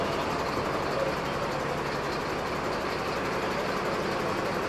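Fire truck engine idling steadily, a continuous even running sound with no distinct events.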